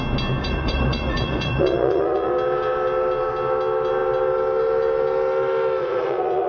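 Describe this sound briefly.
Level-crossing bell ringing steadily.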